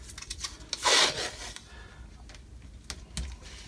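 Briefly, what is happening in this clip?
Hands pressing and smoothing blue painter's tape along the edges of a painting panel: light taps and rubbing.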